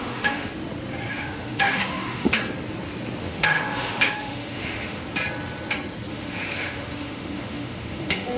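Long-handled metal paddle scraping and clanking against a large steel wok as shredded cabbage and carrots are stir-fried, with irregular ringing metal strikes about once a second. A steady frying hiss runs underneath.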